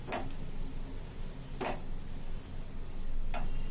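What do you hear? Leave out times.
A cooking utensil tapping and knocking against a pan as onion and dried coconut are stirred in oil: about a dozen sharp knocks at uneven intervals over a steady low hum.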